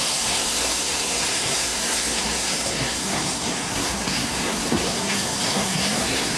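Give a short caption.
LMS 8F 2-8-0 steam locomotive approaching and drawing past at low speed.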